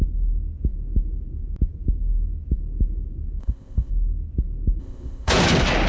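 Added film soundtrack: a low humming drone with a heartbeat-like thump about three times a second, then a sudden loud crash about five seconds in that fades slowly.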